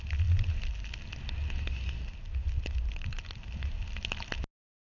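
Skis hissing through deep powder snow, with low wind rumble on the action camera's microphone and scattered crackling ticks. The sound cuts off abruptly near the end.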